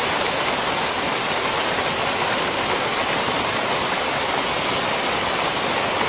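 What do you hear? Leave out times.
Waterfall: water pouring over rock ledges and splashing into a pool, a steady, even rush that does not let up.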